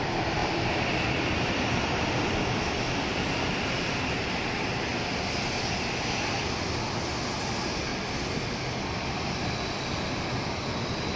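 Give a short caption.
N700A Shinkansen train rolling slowly past a platform with a steady rumble of wheels and running gear.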